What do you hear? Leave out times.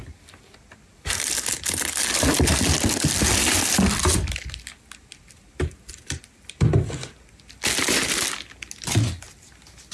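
Cardboard packaging handled by hand: cardboard inserts scraping, rustling and tearing.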